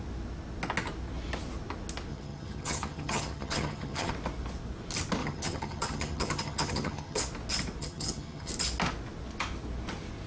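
A hand socket ratchet clicking in short, irregular strokes as bolts are worked in a car interior, with light taps of the tool against metal and plastic.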